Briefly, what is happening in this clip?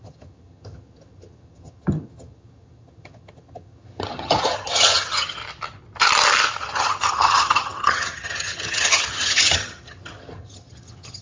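Small plastic topping containers being handled, opened and shaken out over slime in a glass dish: irregular bursts of rustling and rattling with quiet gaps between them.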